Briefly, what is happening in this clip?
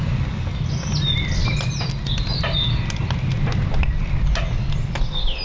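Oak logs crackling and snapping in a burn barrel, with many sharp pops over a steady low rumble. Birds chirp and trill in the background.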